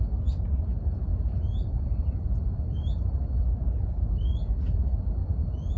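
A small bird giving four short, quick-gliding chirps, about one every second and a half, over a steady high thin tone and a low rumble.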